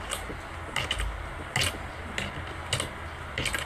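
A pencil writing on paper on a wooden tabletop, giving short, irregular taps and scratches, about eight in all.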